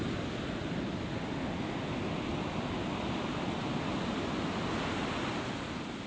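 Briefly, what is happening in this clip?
Heavy ocean swell breaking and surging against the rocks of a headland.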